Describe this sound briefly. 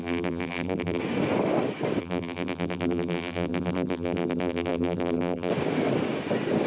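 Range Rover engine running in deep snow, steady and slowly growing louder.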